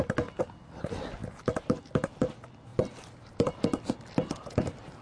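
Wilson basketball dribbled low on concrete with the left hand: quick, uneven bounces, a few a second, each with a brief ringing note.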